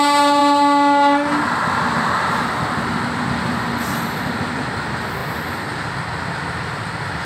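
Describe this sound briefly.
Electric locomotive horn: a short blast.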